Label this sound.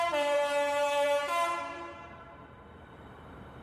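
freight train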